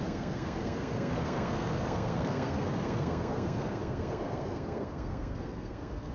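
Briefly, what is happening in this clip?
Loud wind rumble on the microphone of a motorcycle-mounted camera while riding a gravel track, with a Honda XL600V Transalp's V-twin engine running underneath.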